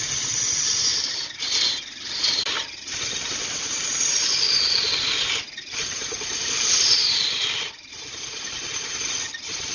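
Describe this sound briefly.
Woodturning tool cutting into a wood block spinning on a lathe.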